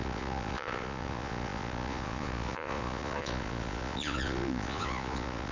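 Baby monkey calling: two short, sharp, high squeaks about two seconds apart, then a quick run of falling chirps about four seconds in, over a steady low hum.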